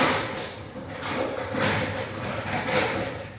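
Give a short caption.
Kitchen handling sounds.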